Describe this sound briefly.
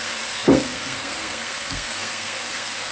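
Chicken pieces frying in a little oil in an electric pot: a steady sizzle.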